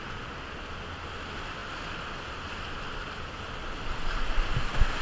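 Rushing whitewater rapids heard from a kayak running them: a steady churning rush of water that swells louder about three and a half to four and a half seconds in.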